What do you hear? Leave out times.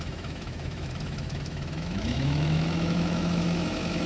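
Toyota Dyna dump truck's diesel engine idling.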